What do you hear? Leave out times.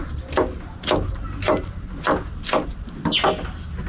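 Knife slicing a cucumber into rounds on a thick wooden plank.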